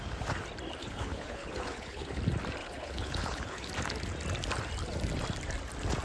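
Shallow geothermal runoff stream flowing and trickling over gravel, with low rumbles of wind on the microphone near the start and near the end.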